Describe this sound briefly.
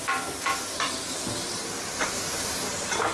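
Carrot strips sizzling in hot oil in a stainless steel wok, with a wooden spatula knocking and scraping against the metal so the pan rings briefly at each stroke.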